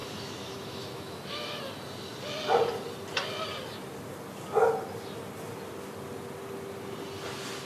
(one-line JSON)
{"title": "Chemin des Sablons, La Rochelle, France - semi distant bell tower and resumption of construction site this morning", "date": "2020-04-16 11:38:00", "description": "semi distant bell tower and resumption of construction site this morning\nORTF DPA4022 + Rycote + Mix 2000 AETA + edirol R4Pro", "latitude": "46.17", "longitude": "-1.21", "altitude": "10", "timezone": "Europe/Paris"}